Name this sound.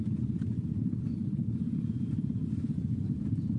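engine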